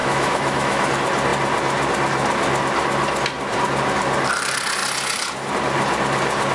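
1930s Osbyverken side planer, a barrel-stave machine with a large spinning disc cutter, planing the edge of a wooden stave into an oval shape. A loud, dense rasping cut over the steady hum of the running machine and its belt drive.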